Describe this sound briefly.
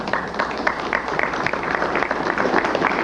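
Audience applauding.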